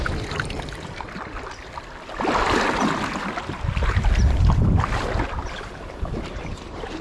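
Wind rumbling on the microphone over the sound of moving river water, louder from about two and a half to five seconds in.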